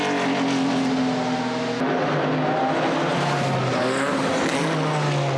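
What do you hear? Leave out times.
Flat-six racing engines of Porsche 996 GT3 RS/RSR cars.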